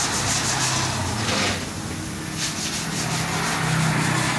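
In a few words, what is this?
motorcycle repair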